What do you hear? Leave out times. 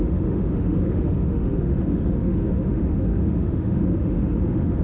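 Steady cabin noise of an easyJet Airbus A320-family jet in descent, heard at a window seat over the wing: the constant low drone of the wing-mounted turbofan engines mixed with airflow over the fuselage.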